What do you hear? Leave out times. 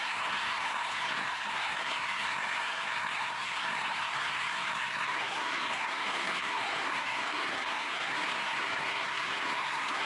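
H0-scale model double-stack container train rolling past close by: a steady rush of its wheels on the rails.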